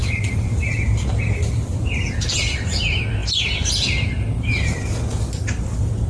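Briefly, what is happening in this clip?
Small birds chirping and calling over and over.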